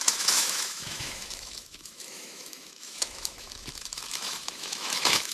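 Thorny brush and dry leaves rustling as a person pushes through them, with a few sharper cracks, the loudest about five seconds in.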